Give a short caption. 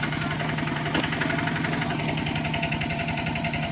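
A Kubota RT120 single-cylinder diesel engine on a two-wheel walking tractor runs steadily with a fast, even chugging as it works under load in mud.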